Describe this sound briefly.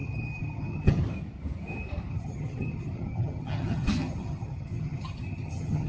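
Diesel engines of wheel loaders running as the machines ram each other, with several loud metal crashes and a few short high squeals of metal scraping on metal.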